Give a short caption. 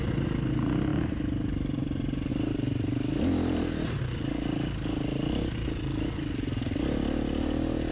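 Enduro motorcycle engine heard from on the bike, running continuously with the revs rising and falling as the rider works the throttle over rough ground.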